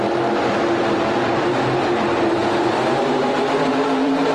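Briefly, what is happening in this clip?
Pro stock mini pulling truck's engine at full throttle hauling the weight sled.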